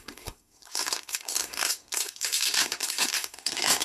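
Foil Pokémon card booster pack crinkling and crackling as it is handled and torn open, in irregular crackles that grow heavier about a second in.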